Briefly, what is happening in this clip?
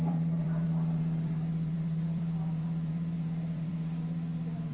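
1986 Giannini Firebrand electric guitar, amplified, letting its last chord ring: a steady low note slowly dying away.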